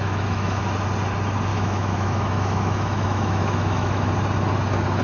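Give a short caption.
Komatsu D85EX crawler bulldozer's diesel engine running steadily while the dozer pushes a blade-load of earth and rock, growing louder as it comes closer.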